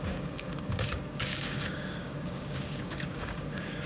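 Stiff paper card blanks and envelopes being handled and laid down on a cutting mat: a few light taps and clicks, with a brief rustle of paper about one and a half seconds in.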